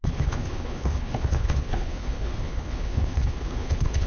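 Computer keyboard typing: irregular keystrokes in short runs.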